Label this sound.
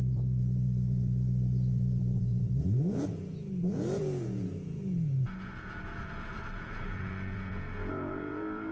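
car engine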